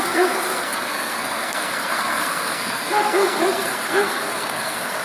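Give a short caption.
A distant animal calling in short, clear notes in quick runs of three or four, repeated several times, over a faint steady high hiss.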